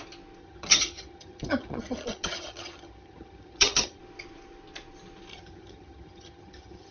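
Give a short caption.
Game chips clicking and clattering as they are handled in a slotted pegboard game board.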